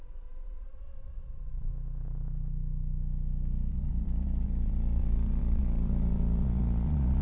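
30 Hz test tone played through a 12-inch NVX VCW122 subwoofer in a sealed box with Earthquake Slaps M-12 passive radiators, driven toward about 2,000 watts. The deep drone swells steadily louder, with a buzz of overtones on top, during an SPL burp test.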